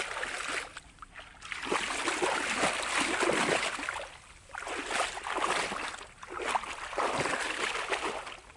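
Shallow swamp water sloshing and splashing as someone wades through grass and reeds, in repeated swells about every second or two.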